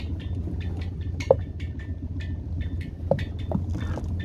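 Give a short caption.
Trotline gear being worked at the side of a small boat: the line and anchor chain run over a roller line puller with repeated clicks and clinks, and water splashes and drips.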